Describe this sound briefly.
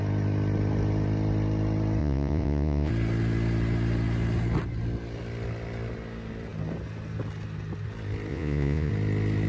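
125 cc motorcycle engine running hard at road speed, a steady drone.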